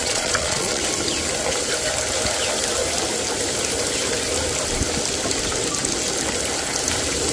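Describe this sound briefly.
Steady trickle of running water, with a few faint clicks.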